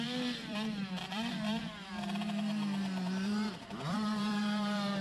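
Small youth motocross bike engine revving hard, its pitch rising and falling again and again as the throttle is worked, with a sharp drop and climb back about four seconds in.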